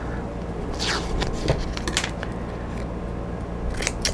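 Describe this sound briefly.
Hands shifting and rubbing on a clear plastic model-airplane canopy with small scratches and clicks.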